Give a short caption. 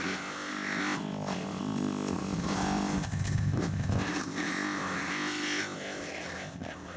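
Dirt bike engine revving up and down as it is ridden, its pitch rising and falling over and over.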